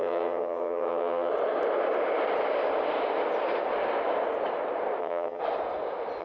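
VT628 diesel multiple unit accelerating away along the line, its engine and running noise a steady rumble that swells to a peak about two seconds in and then slowly fades as it draws off.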